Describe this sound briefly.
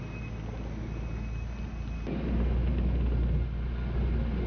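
Kubota SVL90-2 compact track loader's diesel engine working under load as it back-blades topsoil, rising and easing as the machine pushes and reverses, with its backup alarm beeping in a steady high tone for much of the time.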